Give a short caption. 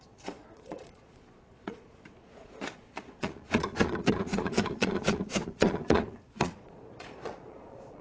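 Chef's knife chopping a bunch of fresh herbs on a wooden cutting board, the blade knocking on the board in uneven strokes.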